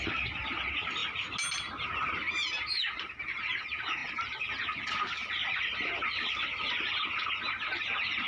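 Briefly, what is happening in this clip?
A shed full of some 250 seven-week-old chickens peeping and cheeping in a dense, unbroken chorus that grows louder as it is neared.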